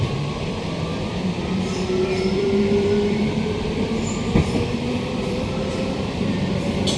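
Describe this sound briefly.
Queensland Rail SMU 260 series electric multiple unit, heard from inside the carriage, pulling away and accelerating: over a low running rumble.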